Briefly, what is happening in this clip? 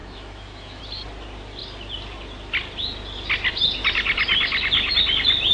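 Woodland birds, with a great spotted woodpecker.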